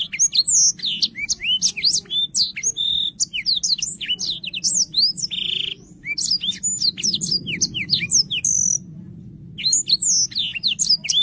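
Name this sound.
canary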